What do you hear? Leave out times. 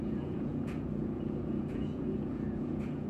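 Steady low hum of background noise, with a few faint light clicks.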